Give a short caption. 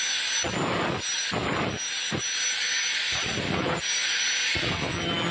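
Electric angle grinder running at full speed with a steady high whine, its disc grinding a steel strip cut from a worn ceramic-cutting blade in several short passes, the harsh grinding surging each time the disc bites.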